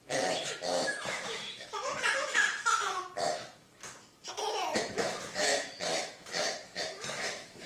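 A toddler laughing in repeated bursts, with a short pause about three and a half seconds in.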